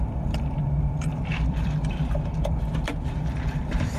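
Steady low hum of a car's engine and cabin, heard from inside the car, with a sharp click about three seconds in.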